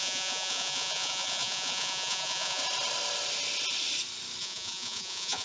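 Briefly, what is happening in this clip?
Belt grinder running with steel held against the belt, a harsh grinding hiss that swells each time the piece is pressed on, in several passes.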